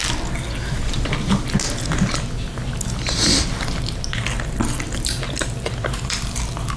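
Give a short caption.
Close-miked mouth sounds of eating fried chicken wings: biting and chewing with irregular wet smacks and crisp clicks.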